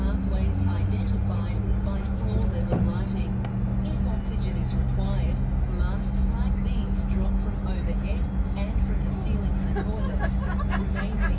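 Steady low hum inside a Fokker 100 airliner cabin on the ground, with indistinct voices talking over it.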